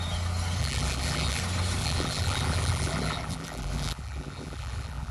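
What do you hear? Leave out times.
Komatsu D58E crawler bulldozer's diesel engine running under load as the blade pushes rocky soil, its steady low drone dropping and picking up again several times. Clanks and rattles from the tracks and tumbling rocks run through it.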